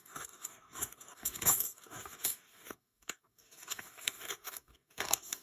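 Kennedy half dollars clinking and clattering as they are tipped out of a paper envelope and spread into a pile, a run of sharp metal clinks with a few louder clacks.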